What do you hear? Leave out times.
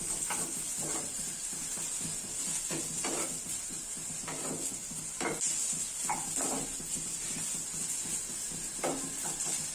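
Onions frying in mustard oil with nigella seeds, a steady sizzle.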